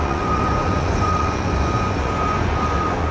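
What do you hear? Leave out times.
Outdoor city ambience: a steady low rumble of distant engines.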